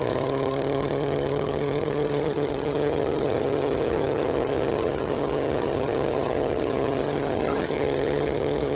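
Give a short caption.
Go-kart engine running on track, its pitch rising and falling with the revs.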